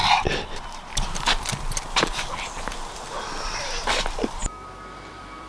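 A small fluffy dog jumping about and being petted on stone paving: clicks of claws and feet, rustling and handling, with a couple of short vocal sounds. About four and a half seconds in it cuts off suddenly to a quiet room with faint steady tones.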